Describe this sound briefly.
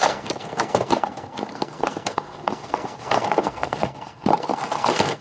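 Small Funko Mystery Minis cardboard box being pried open by hand, its stiff end flap scraping and tearing with an irregular run of sharp clicks and short scratches.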